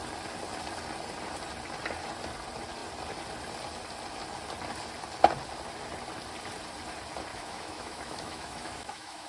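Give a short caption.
Chicken simmering in soy sauce broth in a nonstick pan, a steady bubbling sizzle, as a wooden spatula stirs and turns the pieces. A few sharp knocks of the spatula against the pan.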